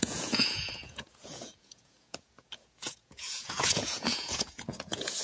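Paper pages of a comic book rustling and crinkling as they are handled and turned close to the microphone, in two stretches with a short lull of scattered clicks between them.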